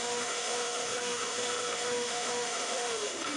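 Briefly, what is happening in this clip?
Vacuum cleaner motor spinning up with a rising whine. It runs steadily, whining over a rush of air.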